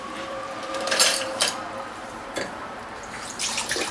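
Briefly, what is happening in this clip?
Water running.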